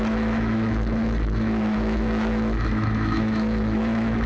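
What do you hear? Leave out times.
Dirt-track race car's engine running hard at nearly steady revs, heard from inside the cockpit, with small dips in pitch, over tyre and wind noise.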